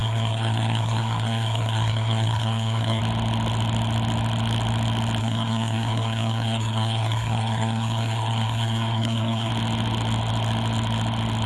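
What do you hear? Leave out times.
Cessna 172's piston engine and propeller running at a steady, unchanging speed, a constant hum heard inside the cabin.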